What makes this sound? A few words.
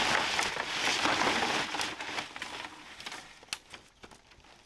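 rustling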